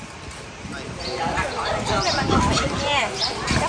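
Several people talking at once, casual overlapping voices that grow louder about a second in.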